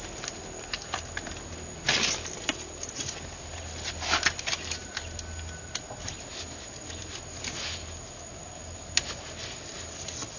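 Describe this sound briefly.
A steady high-pitched whine runs throughout, with scattered sharp clicks and knocks and light rustling, like someone handling things and stepping about.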